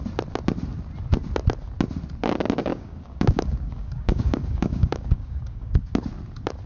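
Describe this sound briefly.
Aerial firework shells launching and bursting in rapid succession.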